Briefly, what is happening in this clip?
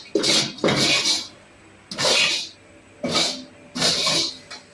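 A metal spatula scraping a metal wok in about seven separate rasping strokes, scraping the last of the cooked food out onto a plate.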